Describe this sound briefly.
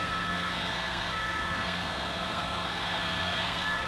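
Eurocopter AS350 B2 helicopter in cruise flight, heard from inside: steady cabin noise, an even hiss with several fixed high whining tones.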